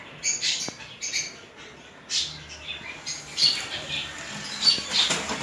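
Birds chirping in short, irregular calls, with light knocks and rustles of a plastic bulb holder being handled on a plastic TV casing near the end.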